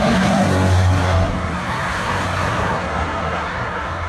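Deep, steady diesel engine drone of a long-hood dump truck passing close by, ending abruptly about one and a half seconds in as it goes out of hearing, leaving steady highway traffic and tyre noise.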